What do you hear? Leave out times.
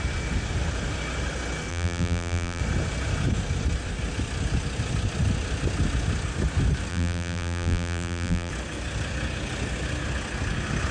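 Land Rover Discovery ambulance's engine idling steadily.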